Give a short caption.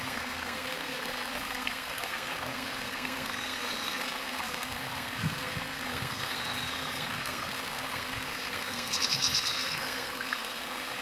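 Outdoor ambience.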